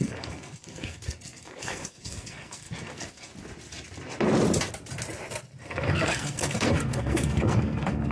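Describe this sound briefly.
A dog whimpering, with rustling and knocking from the camera being handled.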